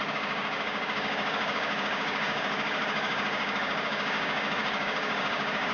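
A loud, steady, fast mechanical rattle that holds without a break.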